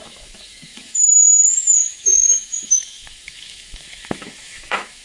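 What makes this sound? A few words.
bird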